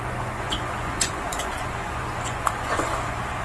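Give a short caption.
Metal spoon clicking and scraping against a glass bowl during eating, as scattered light clinks.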